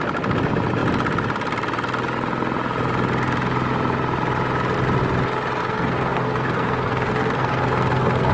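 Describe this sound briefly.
Single-cylinder diesel engine of a two-wheel walking tractor running under load with a rapid, steady knocking beat, hauling a loaded rice trailer through sticky mud.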